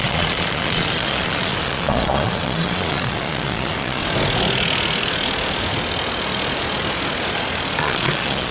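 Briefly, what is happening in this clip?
Steady outdoor rumble and hiss of passing traffic, wind and water, broken by a few brief knocks and clatters of fishing gear being handled.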